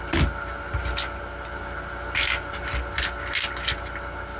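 Sharp clicks and taps of small parts being handled on a workbench: one loud tap about a third of a second in, then a few lighter clicks between two and four seconds in.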